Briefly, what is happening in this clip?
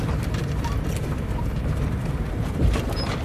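Class C motorhome driving over a rough dirt road, heard from inside the cab: a steady low engine and road rumble with frequent short rattles and knocks.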